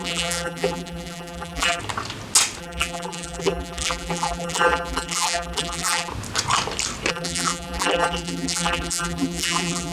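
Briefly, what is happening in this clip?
Close-miked eating of crab meat in thick Padang sauce.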